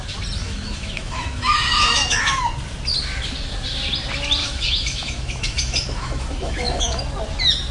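Domestic chickens: a rooster crows once about one and a half seconds in, among scattered clucking and short bird chirps.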